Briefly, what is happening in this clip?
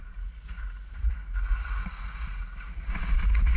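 Skis scraping and hissing over snow on a steep descent, swelling in long surges and easing between them, over a low rumble of wind and vibration on the camera microphone.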